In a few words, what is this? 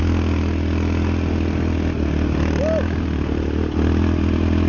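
ATV engine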